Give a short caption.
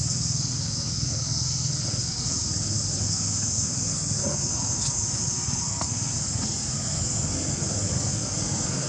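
A steady, high-pitched chorus of insects drones, swelling slightly in places.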